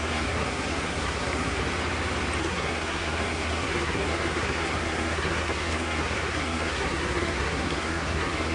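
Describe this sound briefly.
Tractor engine running steadily from the driver's seat, with a constant low rumble, while it tows and drives a Fahr KH 4 rotary hay tedder.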